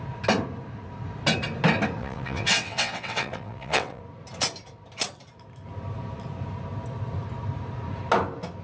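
Metal burn pot components of a biomass furnace clinking and knocking against the steel housing as they are handled and seated by hand: a dozen or so sharp metallic knocks, with a steady low hum underneath.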